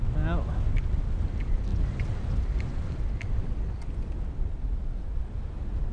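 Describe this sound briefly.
Wind buffeting the microphone: a steady, loud low rumble.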